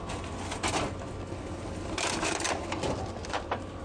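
Vending machine dispensing-slot flap and a plastic-packaged frozen curry being pulled out: a sharp knock about a second in, then a run of clicks and plastic rattles, over a steady low hum.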